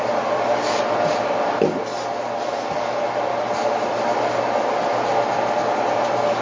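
Steady whirring hum of a fan running, with one soft thump about two seconds in as the dough ball is turned out onto the counter. There are a few faint rustles of hands on floured dough.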